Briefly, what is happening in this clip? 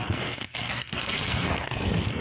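Close-miked crinkling and rustling of a plastic courier mailer bag as fingers rub, scratch and tap on it, with sharp clicks and crackles scattered through and a few brief pauses.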